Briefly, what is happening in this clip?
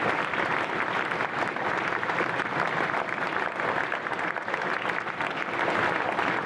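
A large crowd of people clapping their hands together, steady and loud.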